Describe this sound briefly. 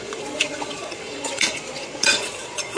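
Metal spoon and fork clinking and scraping against a bowl while scooping rice and food, with irregular sharp clicks.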